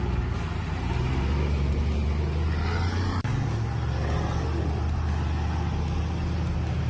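Off-road four-wheel drive's engine running steadily as it drives down a bush track, a deep drone. The note drops abruptly about halfway through.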